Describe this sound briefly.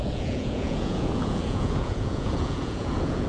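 Ocean surf breaking and washing over the rocks, with wind buffeting the microphone in a steady low rumble.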